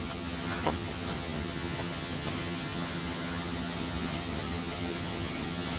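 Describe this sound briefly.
Footsteps on gravel and grass: a few sharp, irregular scuffs over a steady rushing background noise.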